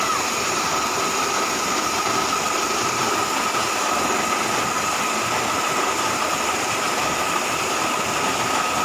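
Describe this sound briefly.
Mini portable borewell drilling rig running steadily while drilling: a constant loud mechanical noise with a steady whine on top.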